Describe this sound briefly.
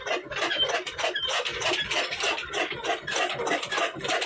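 Old diesel oil engine with a large flywheel running steadily on its belt drive, its firing making a fast, even beat.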